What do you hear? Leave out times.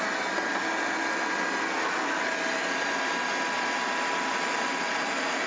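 Ryobi miter saw running with a steady high whine while cutting a laminate floor plank.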